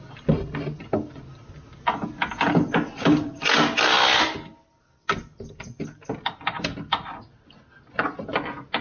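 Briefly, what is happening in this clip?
Irregular metal clinks and knocks from hand tools and hardware being worked on the underside of a John Deere 430 garden tractor.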